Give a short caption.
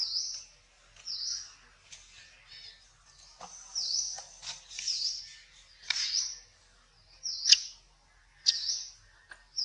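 A bird calling over and over.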